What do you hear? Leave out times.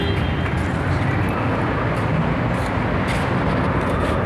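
Steady low background rumble of mechanical or traffic noise.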